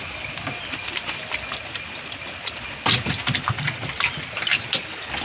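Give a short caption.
A wet nylon cast net with its sinkers being handled in a wooden dugout canoe while fish are picked out.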